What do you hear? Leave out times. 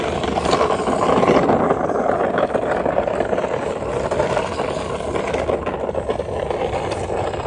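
Toy remote-control rock crawler's electric motor and gears running steadily as it tows a plastic toy dump truck, the plastic wheels rattling and scraping over rough concrete.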